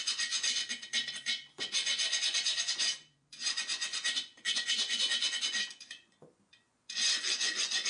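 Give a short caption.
Hand file rasping across the hard cooling fins of a 1942 Harley-Davidson XA flathead cylinder, knocking down the sharp cast edges.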